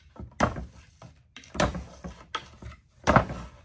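Nylon zip ties snapping one after another as a Benchmade Claymore's D2 blade slices through them against a wooden board: about five sharp cuts in quick succession, each with little effort.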